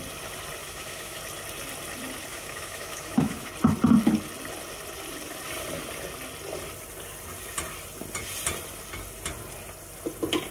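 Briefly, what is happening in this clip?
Tomato and onion sauce sizzling in a metal pot as it is stirred with a wooden spoon.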